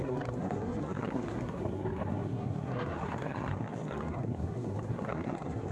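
Steady wind rushing over the microphone while riding a bicycle, with a dense, gusting noise that covers any other sound.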